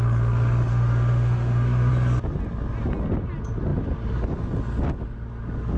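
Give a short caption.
Songthaew pickup-truck taxi engine running at a steady hum while driving, heard from the open rear passenger bed.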